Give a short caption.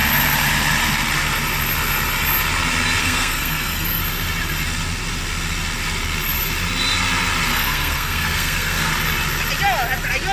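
Joyance JT30L-606 electric crop-spraying drone's rotors humming.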